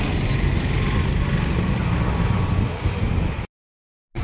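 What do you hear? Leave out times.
Steady rumble of road traffic and street noise.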